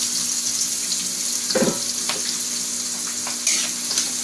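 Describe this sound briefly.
Chopped onion sizzling as it sautés in hot oil in a steel wok. A metal spatula clicks and scrapes against the wok as it stirs.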